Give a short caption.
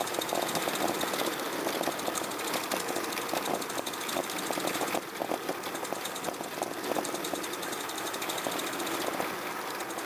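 Roundhouse Elsa live-steam garden railway locomotive running on its track: rapid chuffing exhaust beats over a steady hiss of steam.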